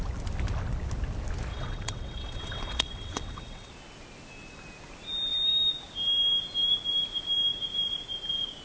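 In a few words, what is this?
bird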